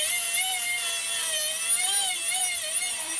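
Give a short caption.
Small angle grinder with a thin cutting wheel cutting through 1/8-inch 440C stainless steel: a high motor whine that wavers up and down in pitch as the wheel bites into the steel, over a steady hiss of grinding.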